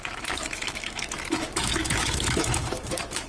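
Canned pineapple chunks and their juice pouring from a tin can into a plastic-lined slow cooker: a rapid patter of wet pieces landing on the plastic liner, with the heaviest splashing about one and a half seconds in.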